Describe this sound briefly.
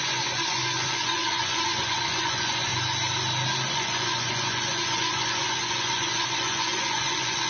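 Handheld rotary buffer with a small wire wheel running steadily at speed, a constant whine, as it grinds the rubber of a tubeless tyre's inner liner; the low grinding under the whine rises and falls a little as the wheel is pressed against the rubber. This is the buffing of the liner around the damage before a patch goes on.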